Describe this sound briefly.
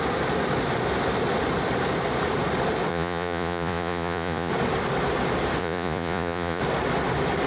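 Mountain stream rushing over boulders, a steady white-water noise.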